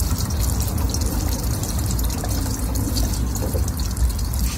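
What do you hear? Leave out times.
Gasoline trickling in a thin stream and dripping from a gas can's flexible pour spout into another plastic gas can, with many small drip ticks over a steady trickle.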